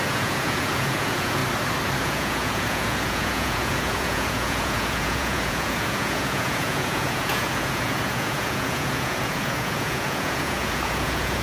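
Double-head paper rope machine running: a steady, even noise with a low hum underneath, and a single click about seven and a half seconds in.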